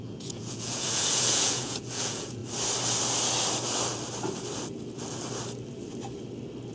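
Scraping, rubbing handling noise as the recording phone is moved and brushes against surfaces, over a steady low hum.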